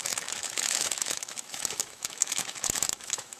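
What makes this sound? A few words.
plastic bag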